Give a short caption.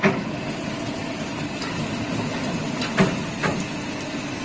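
Automatic tunnel car wash machinery running.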